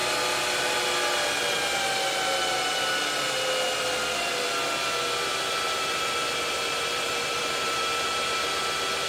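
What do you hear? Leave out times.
Precision Matthews PM-1440GT lathe running under its Hitachi WJ200 VFD, a steady machine whine made of several tones.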